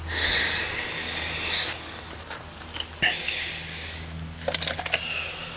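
Can of spray foam insulation hissing for about a second and a half as foam is forced through a drilled hole into a flat tire, followed by a few sharp clicks and knocks of handling, over a steady low hum.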